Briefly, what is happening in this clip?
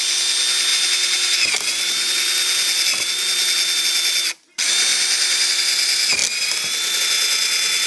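Electric drill boring into the black plastic of a trash can's pedal mechanism.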